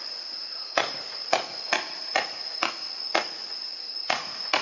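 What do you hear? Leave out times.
A 50-shot consumer fireworks cake firing single shots in quick succession.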